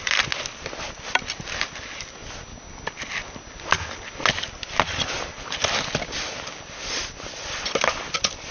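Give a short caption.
Large Busse fixed-blade knife chopping and splitting small sticks of firewood: dozens of sharp blade-into-wood strikes in uneven bursts, with short pauses between runs of quick blows.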